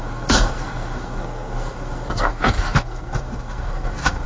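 Small plastic clicks and taps as a laptop's replacement keyboard is connected and pressed down into its frame: one sharp click about half a second in, a cluster of clicks in the middle, and more clicks near the end.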